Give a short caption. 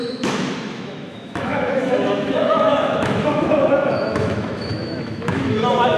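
Basketball game on a hardwood gym court: the ball bouncing and thudding on the floor, short high sneaker squeaks, and players' shouts and calls, all echoing in the large hall.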